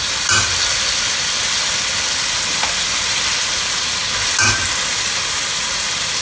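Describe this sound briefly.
Tomatoes and scrambled eggs stir-frying in a wok: a steady sizzle with a metal spatula clacking and scraping against the wok.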